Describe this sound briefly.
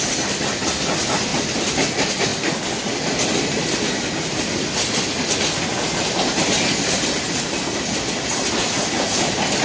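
Freight train of boxcars rolling past at speed: a steady rumble and clatter of steel wheels on the rails, with short high squeaks now and then.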